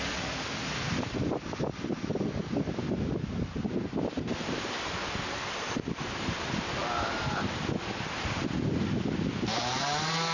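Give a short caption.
Gusty wind buffeting the microphone with rustling.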